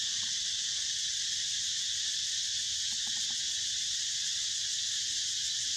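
Steady, high-pitched chorus of insects droning without a break, with no distinct calls standing out.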